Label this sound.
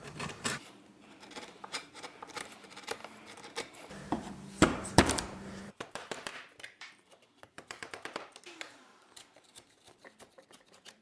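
router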